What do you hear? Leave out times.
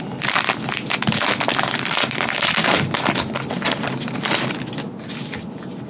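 Foil booster pack wrapper crinkling and crackling as it is handled and torn open by hand.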